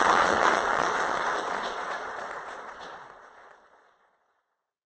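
Audience applauding, fading out steadily and gone by about four seconds in.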